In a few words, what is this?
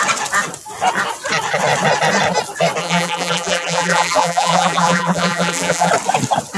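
goose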